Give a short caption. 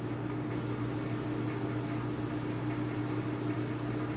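Microwave oven running, a steady hum as it heats a bowl of oats and water.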